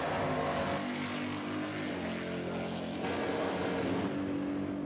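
Drag cars' engines running loudly at the strip, revving, with the engine pitch shifting in steps a couple of times.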